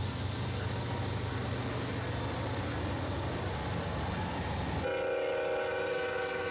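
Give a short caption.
Norfolk Southern freight train passing at speed.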